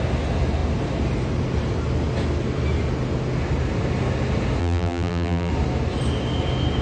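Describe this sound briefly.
Mobile harbour crane machinery humming.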